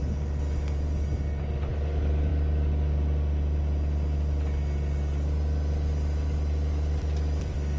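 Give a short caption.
Kubota BX25 subcompact tractor's three-cylinder diesel engine running steadily while it powers the backhoe hydraulics, the boom and bucket digging around a tree stump.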